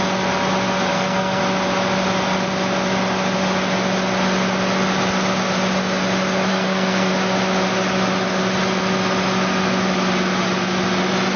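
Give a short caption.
John Deere 7450 self-propelled forage harvester at work chopping standing maize and blowing silage into a trailer. It gives a steady, unbroken machine drone with a constant low hum.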